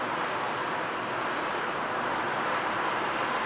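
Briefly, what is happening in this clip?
Steady hum of distant road traffic, with a few short, high bird chirps now and then.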